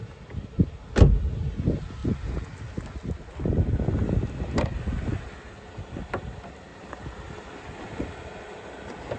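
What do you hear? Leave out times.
Sharp clunks and clicks from the body of a 2016 Jeep Wrangler as its hood is released and raised.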